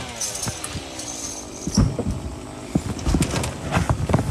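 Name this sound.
chainsaw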